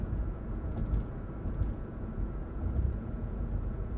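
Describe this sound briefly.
Car pulling away from a stop, heard from inside the cabin.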